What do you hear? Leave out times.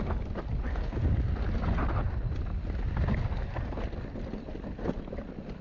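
Enduro mountain bike descending a rough trail: tyres rolling over dirt and stones, with frequent knocks and rattles from the bike, and wind on the microphone.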